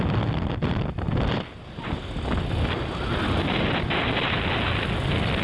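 Wind buffeting the microphone on a moving motorcycle, with the motorcycle running underneath; the rush eases briefly about one and a half seconds in.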